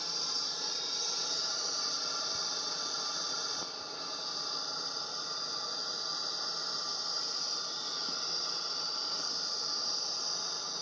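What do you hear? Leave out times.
Bluetrek PA-12 portable PA speaker playing loudly through its replacement mini amplifier module, proof that it works again after its burnt output ICs were bypassed.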